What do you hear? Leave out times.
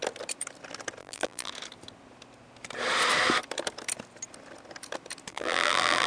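Small milling machine's spindle motor running while a twist drill bores holes in an aluminium block.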